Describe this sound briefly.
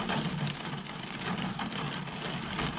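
Steady rain falling on a car: a dense patter of individual drop taps over an even hiss.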